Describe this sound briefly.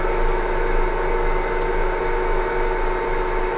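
Metal lathe running under power, its gearing giving a steady whine with a low hum beneath, during a screw-cutting pass for a 3 mm-pitch thread. A few faint ticks come through over it.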